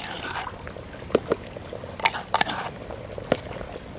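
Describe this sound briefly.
Wooden ladle scraping and knocking against a clay mortar and a metal cooking pot: scattered clicks and short scrapes.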